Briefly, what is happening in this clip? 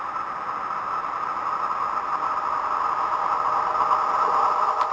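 An electric locomotive hauling a passenger train approaches and passes close by. The steady running noise of the train on the rails grows louder as it nears.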